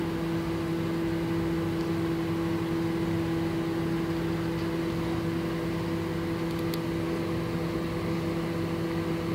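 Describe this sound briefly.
A steady low machine hum over a faint hiss, holding one even pitch throughout.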